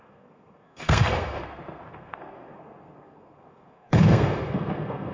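Two aerial firework shells bursting about three seconds apart, each a sharp bang followed by a long echo that fades away.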